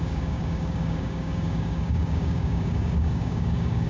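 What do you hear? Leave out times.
Scania K340EB coach's diesel engine running under way, heard from inside the passenger saloon with road noise.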